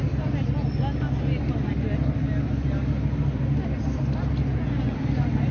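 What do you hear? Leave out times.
Busy city street traffic: a steady low rumble of vehicles with people talking.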